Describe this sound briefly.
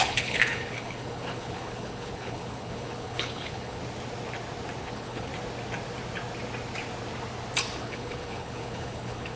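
Close, quiet mouth sounds of someone chewing a taco: scattered soft clicks and smacks.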